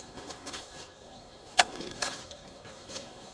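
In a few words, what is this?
hand work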